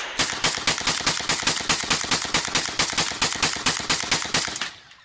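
Rapid rifle fire, an even string of shots at about seven a second for some four seconds, fading out near the end. A single loud shot comes right at the start.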